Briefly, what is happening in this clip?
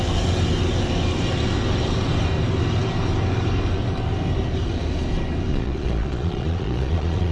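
Heavy farm machinery running steadily with a deep engine hum.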